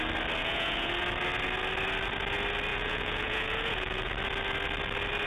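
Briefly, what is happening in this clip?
Sportbike engine running hard, its pitch climbing and falling with the throttle.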